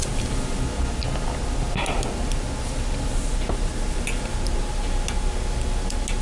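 Hobby knife blade cutting tiny clamp parts free from a photo-etched brass fret laid on a plastic sheet: irregular small, sharp clicks as the blade presses through the thin attachment gates.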